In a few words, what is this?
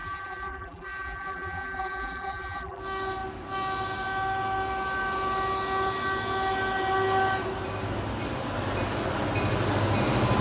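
locomotive horn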